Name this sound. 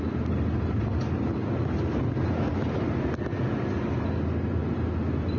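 vehicle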